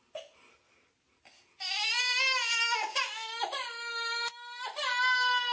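Toddler crying: a couple of short whimpers, then from about two seconds in a run of about four long, loud, held wails.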